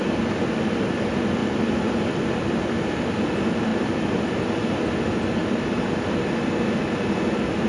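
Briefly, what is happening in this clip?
Rear-loader garbage truck's diesel engine and hydraulic packer running as the Leach packer body cycles: a steady mechanical hum with several held tones and no breaks.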